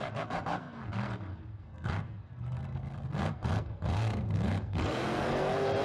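Mega truck engine revving hard in repeated short bursts as the truck jumps and spins in the dirt. Near the end the engine winds up in one long rising rev, the loudest part.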